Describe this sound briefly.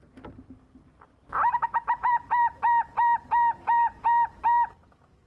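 Silver-morph zebra dove (perkutut) calling.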